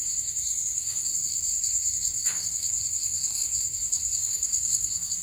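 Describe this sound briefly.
Night insects trilling without a break: one steady high-pitched trill over a lower, rapidly pulsing one.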